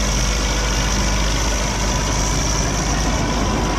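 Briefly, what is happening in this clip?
Case 830 tractor engine running steadily as it pulls a loaded manure spreader.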